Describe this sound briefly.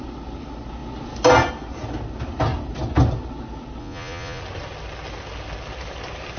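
Metal cookware being handled: a couple of light knocks.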